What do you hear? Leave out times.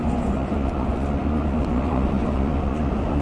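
Cabin noise of a Tokaido Shinkansen N700A bullet train running along the line: a steady low rumble with a faint hum over it, unchanging throughout.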